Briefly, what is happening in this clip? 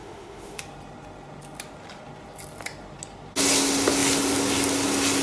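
A few faint clicks as leafy greens are torn apart by hand.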